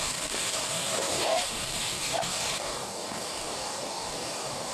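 Perch and mushrooms sizzling in a small camping frying pan while a spatula stirs them, with a few light knocks and scrapes. The sizzle drops away about three seconds in, leaving a quieter hiss.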